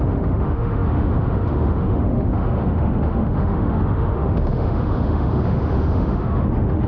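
Steady wind rushing over the microphone of a handlebar-mounted camera on a road bike riding at about 37 km/h.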